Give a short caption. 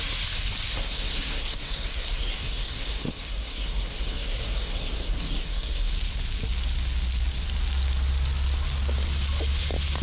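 Tomatoes going into hot oil and fried garlic in a pan.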